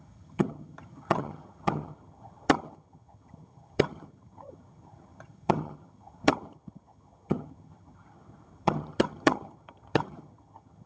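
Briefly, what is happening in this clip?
Gunshots from other shooters along the range firing line: about fifteen sharp reports at irregular spacing, some close together, each with a short echo.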